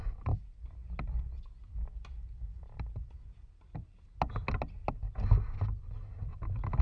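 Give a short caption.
Wind buffeting the microphone in gusts, with sharp pops of tennis balls struck by rackets and bouncing on a hard court.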